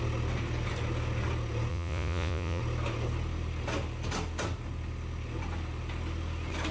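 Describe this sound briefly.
JCB 3DX backhoe loader's diesel engine running steadily while the backhoe arm works.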